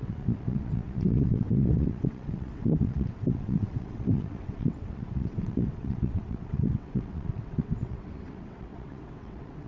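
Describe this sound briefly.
Wind buffeting the microphone.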